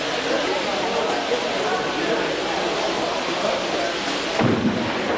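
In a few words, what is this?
gas jet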